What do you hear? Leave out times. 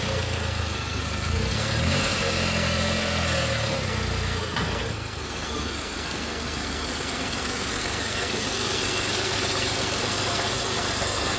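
1993 Daihatsu Hijet mini truck's engine running.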